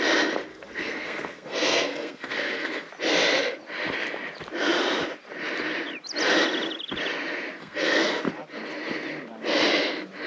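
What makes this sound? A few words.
breathing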